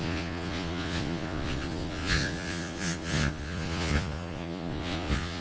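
Swarm of wild honey bees buzzing around their opened nest in a steady drone, with a few short clicks or knocks as the honeycomb is worked.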